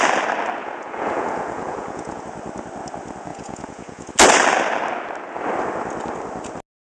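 Two shots from a short-barrelled AR-15 rifle with a 10.3-inch barrel, about four and a half seconds apart. Each is a sharp crack followed by a long echo that swells again about a second later as it comes back off the hills. The sound cuts off suddenly near the end.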